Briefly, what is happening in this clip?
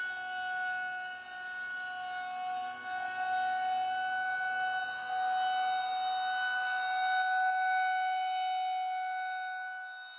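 Federal Signal 2001-130 electromechanical rotating siren holding a steady alert tone. Its loudness swells and fades slowly as the horn turns toward and away from the listener.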